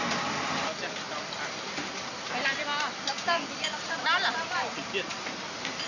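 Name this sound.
voices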